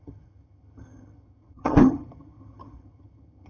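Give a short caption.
Tools and objects being handled and set down on a workbench: scattered knocks and rustles.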